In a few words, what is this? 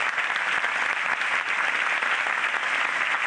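applause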